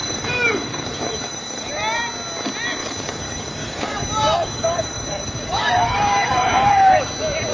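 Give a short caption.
Players and spectators shouting and calling across an open football ground, with two short whistle blasts.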